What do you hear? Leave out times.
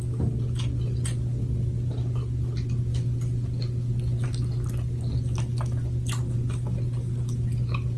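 Close-miked chewing and eating sounds, with many scattered short clicks, over a steady low hum.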